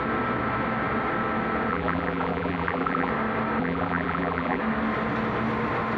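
Steady drone of a ship's machinery, an even rushing noise with a low hum and a couple of higher steady tones.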